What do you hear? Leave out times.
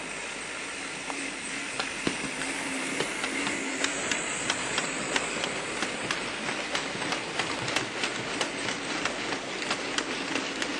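Model railway 8F steam locomotive running along the track with its train of wagons: a steady whirr of motor and wheels that grows louder.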